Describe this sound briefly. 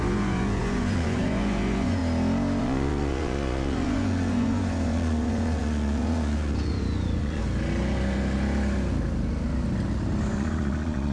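Off-road vehicle engine running and revving.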